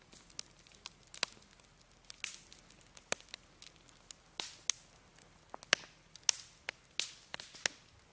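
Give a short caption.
Wood campfire crackling.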